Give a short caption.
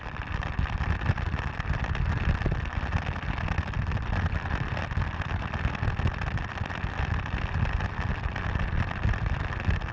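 Motorcycle running steadily at road speed, heard from on the bike: a constant engine drone mixed with wind rushing over the microphone.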